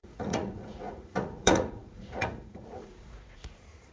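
Metal clicks and knocks from tightening a compression fitting on copper tubing at a water control valve. There are about five separate knocks, the loudest near the middle.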